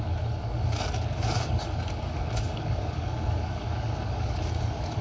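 Chai of water, tea leaves and sugar boiling in a pan: steady bubbling over a low rumble, with a few short, louder hisses between one and two and a half seconds in.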